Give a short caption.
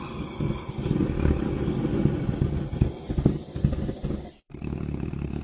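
Homemade copper-pipe pulsejet fired on propane, with compressed air from a blow gun forced into its intake.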